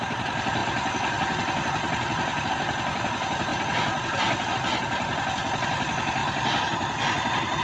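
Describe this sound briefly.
Two-wheel power tiller's single-cylinder diesel engine running steadily under load as its rotary tines till dry soil.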